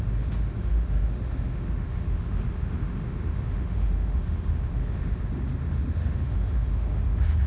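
Low, steady rumble of a car idling, heard from inside the cabin.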